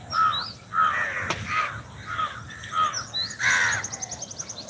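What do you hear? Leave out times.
Crows cawing.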